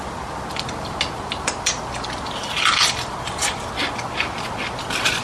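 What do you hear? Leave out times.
Pringles potato crisps being bitten and chewed: scattered sharp crunches.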